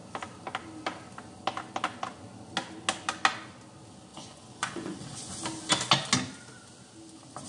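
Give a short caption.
Chopped onion and minced garlic frying in olive oil in a nonstick wok, stirred with a wooden spoon.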